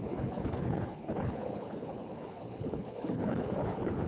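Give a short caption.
Wind rushing and buffeting over the microphone of a moving motorcycle, a dense steady rumble.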